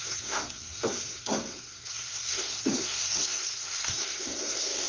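Chopped onions frying in hot oil in a non-stick kadai, sizzling as a spatula stirs and scrapes them around the pan. The sizzling turns louder and steadier about two seconds in.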